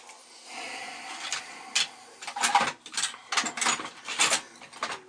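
Metal tool scraping and clinking inside a tub/shower faucet's cold-water valve as a badly worn, broken square valve seat is worked at to get it out: a string of short scrapes and clicks, coming faster after about two seconds.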